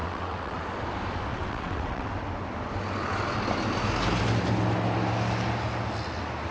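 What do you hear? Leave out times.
Street traffic passing in a steady stream.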